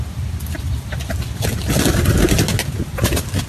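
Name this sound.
rooster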